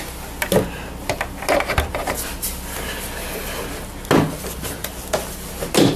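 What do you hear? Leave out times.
Hard plastic clicks and knocks of a Ford Focus MK2 tail-light unit being handled and fitted back into its opening in the car body.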